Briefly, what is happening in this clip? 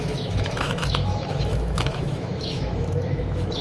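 Paper rustling and crackling as a handmade paper blind bag is handled and unfolded, with a small bird chirping repeatedly in the background over a steady low hum.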